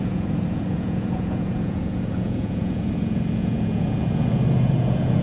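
Car engine and road noise heard from inside the cabin as the car drives, a steady low rumble that swells a little near the end.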